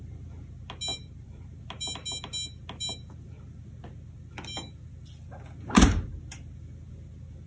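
Maytag MBD8959SFH dishwasher control panel beeping as its touch buttons are pressed: one short beep about a second in, a quick run of four or five beeps around two to three seconds, and a pair near five seconds, each a keypress registering on the repaired panel. About six seconds in, a solid thud and a click as the dishwasher door is shut and latched.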